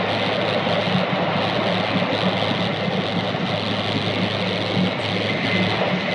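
Steady running noise inside a Jōetsu Shinkansen passenger car travelling at speed: an even rushing noise over a constant low hum.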